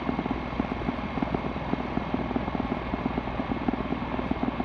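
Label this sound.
air compressor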